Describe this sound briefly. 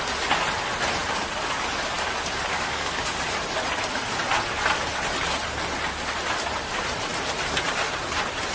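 Heavy rain falling steadily: a dense, even hiss with many scattered sharper drop splashes.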